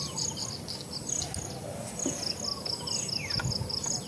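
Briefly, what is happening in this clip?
Outdoor ambience of insects trilling in repeated bursts over a steady high buzz, with birds giving short falling chirps.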